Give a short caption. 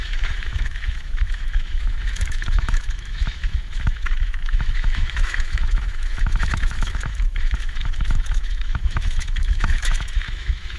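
A 1990 Peugeot Hurricane, a rigid vintage mountain bike on Michelin Wildgripper tyres, ridden fast down dirt singletrack. The tyres rush and crunch over the dirt, the frame and drivetrain rattle and knock over bumps many times, and a steady low rumble runs underneath.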